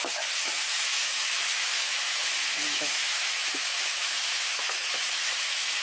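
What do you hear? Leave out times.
Onions frying in hot oil in a cooking pan, sizzling steadily, with a spoon scraping now and then as they are stirred.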